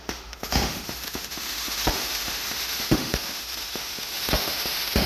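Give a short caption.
Fireworks going off.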